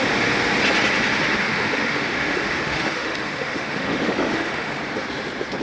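Rally car cabin noise on a straight: steady road, tyre and wind rumble with no clear engine note, slowly getting quieter.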